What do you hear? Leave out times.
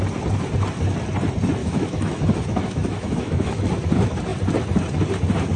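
Jaw crusher crushing and grinding rocks: a steady, heavy rumble with dense cracking and crunching of stone.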